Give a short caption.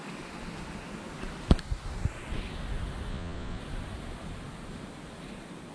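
Handling noise from a handheld camera being moved about: a low rumble and rustling on the microphone.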